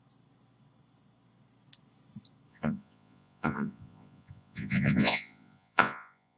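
Kitchen knife cutting a lemon in half on a countertop: a few knocks and scrapes around the middle, the longest and loudest just past halfway, then a sharp knock as the knife is set down.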